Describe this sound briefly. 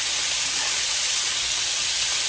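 Pork pieces sizzling as they brown in coconut oil and rendered pork fat in a cast-iron skillet.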